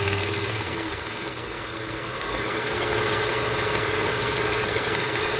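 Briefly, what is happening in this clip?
A 1947 Singer 201-2 sewing machine runs without fabric, driven by its gear-driven direct-drive "potted" motor with a smooth, purring hum.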